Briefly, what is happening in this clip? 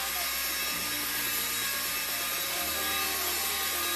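Cordless stick vacuum running steadily, its powered brush head rubbing across the pile of a rug.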